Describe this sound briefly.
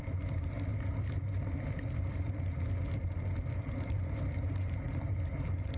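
Steady low rumble of wind and road vibration picked up through a seat-post-mounted GoPro Hero 2's sealed housing as the bicycle rolls along wet pavement.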